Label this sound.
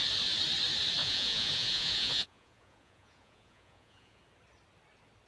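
insects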